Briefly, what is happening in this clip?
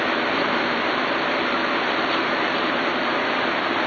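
Steady rushing background noise, even and unbroken, with a couple of faint clicks.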